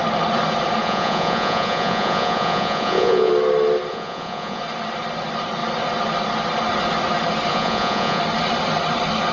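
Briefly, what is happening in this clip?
Steam tank locomotive standing with a loud, steady hiss of escaping steam.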